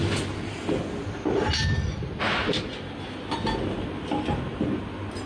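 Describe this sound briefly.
Metal puja plates and small bowls clinking and knocking as they are handled.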